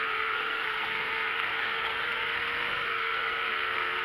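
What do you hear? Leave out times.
ZMR250 FPV quadcopter's electric motors and propellers whining, heard close up from the onboard camera. The pitch climbs sharply at lift-off.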